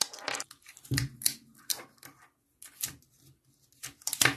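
Utility knife blade scraping and cutting the plastic shrink-wrap sleeve of a Ni-MH AAA battery pack, with irregular clicks and crackles as the plastic splits and is peeled away.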